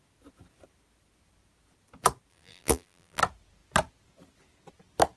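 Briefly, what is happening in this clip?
Fingers poking glossy slime.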